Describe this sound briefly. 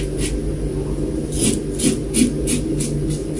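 RazoRock Gamechanger 0.84 double-edge safety razor cutting stubble through lather on the upper lip and chin, first pass.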